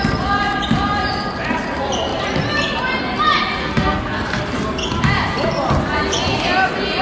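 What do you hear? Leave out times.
Basketball being dribbled on a hardwood gym floor, a run of bounces, under the chatter and shouts of players and spectators in a large, echoing gym.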